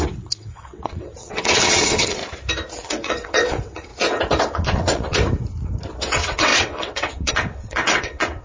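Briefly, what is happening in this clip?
Rusty steel tie-down chains clinking and rattling irregularly as they are handled, with footsteps crunching on gravel.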